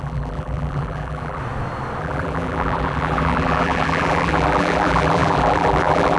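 Low rumbling hum with a thump at the start, then a rushing noise that swells steadily louder over the last few seconds.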